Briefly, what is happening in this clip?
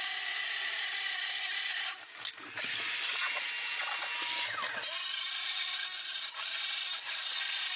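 Power drill with a diamond faucet-hole core bit grinding through a Fantasy Brown stone countertop slab, a continuous rough grinding and scraping.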